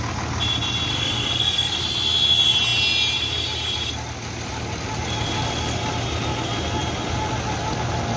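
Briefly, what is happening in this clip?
Wirtgen W 100 H cold milling machine running steadily, its diesel engine humming under the constant grinding of the milling drum tearing up asphalt as the conveyor loads a tipper truck.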